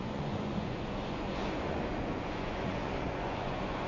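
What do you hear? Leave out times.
Yamaha R15 V4 motorcycle riding at speed: its 155 cc single-cylinder engine running steadily under a heavy rush of wind on the helmet-mounted microphone.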